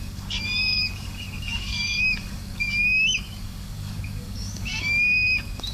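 Harris's hawk calling repeatedly, a high, thin, whistle-like scream roughly once a second, each call sweeping up and then held, with a pause near the middle.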